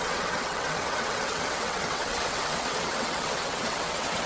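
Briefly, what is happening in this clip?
Clear mountain stream running over rocks in a shallow channel of small cascades: a steady, even rush of water.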